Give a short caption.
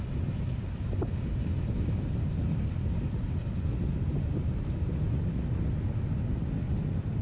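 Wind buffeting the microphone, heard as a steady low rumble.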